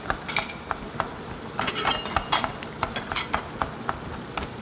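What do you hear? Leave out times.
Kitchen clatter: metal pots, lids and utensils clinking and knocking in scattered clusters, over a steady low background noise.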